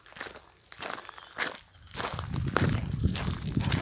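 Footsteps on a gravel track, an irregular crunching that is sparse at first and grows denser and louder about two seconds in.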